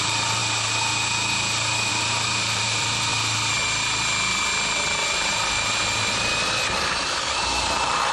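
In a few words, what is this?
cordless drill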